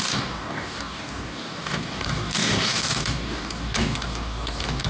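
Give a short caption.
Metal-on-metal clatter of a steel mounting bracket, screws and a hand screwdriver against a car stereo head unit's sheet-metal chassis as the bracket is fitted. Several short clattering bursts.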